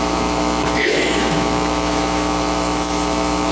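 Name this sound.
mains hum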